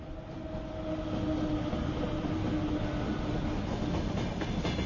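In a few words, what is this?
freight train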